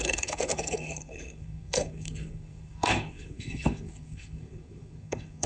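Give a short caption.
Felt-tip marker tips scratching over paper as they trace along the edges of a plastic Spirograph-style stencil, in long stretches of strokes broken by pauses, with a few sharp clicks in between.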